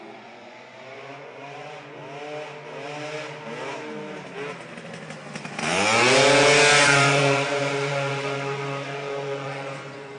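Gilera Runner scooter with a ported 172 cc two-stroke engine at full throttle. It is heard approaching, then passes close and suddenly loud about six seconds in, with its pitch dropping as it goes by. It then holds a steady, lower note as it moves away and fades.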